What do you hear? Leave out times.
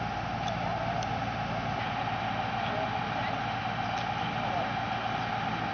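A fire engine running steadily with an even engine drone and indistinct voices.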